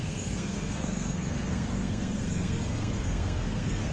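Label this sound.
drone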